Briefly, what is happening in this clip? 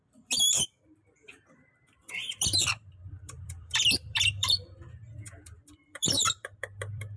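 A caged lorikeet calling.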